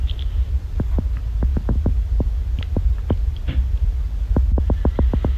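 Low, steady rumble of wind buffeting a handheld phone's microphone, with many faint, irregular clicks that come thickest about four and a half seconds in.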